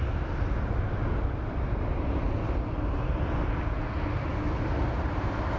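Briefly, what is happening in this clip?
Boeing 787-9's Rolls-Royce Trent 1000 turbofans running at taxi power as the airliner taxis and turns toward the runway.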